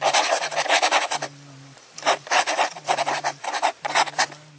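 Rough rubbing and scraping close to the microphone in quick, dense strokes, coming in spells, with a low steady hum in the gaps.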